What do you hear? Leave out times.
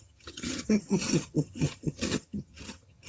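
Crunching as a woman chews potato chips.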